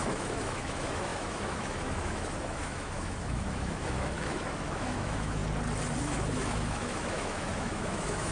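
Boat engine running with a steady low hum, water rushing and splashing along the hull, and wind buffeting the microphone. The splashing swells briefly a few times, most strongly around five to six seconds in.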